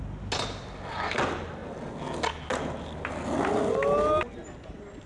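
Skateboard rolling with its wheels running, and the board clacking sharply about six times as it is popped, lands and hits the ground.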